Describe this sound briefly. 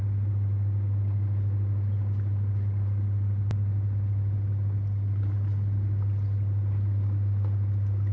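Toshiba twin-tub washing machine's wash motor running with a steady low hum as the pulsator churns clothes in soapy water.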